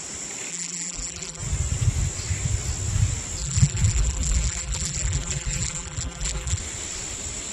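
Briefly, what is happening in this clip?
Jungle ambience: a steady high-pitched insect drone.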